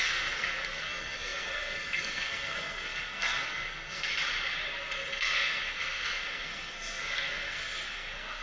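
Ice hockey practice on rink ice: a sharp crack of a puck or stick impact at the start, with a short echoing tail, then skate blades scraping the ice in several swishes over a steady rink din.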